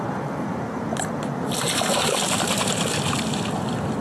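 Water splashing and trickling around American coots swimming and diving on a pond. The water is quiet at first, then a busy run of small splashes starts about two seconds in.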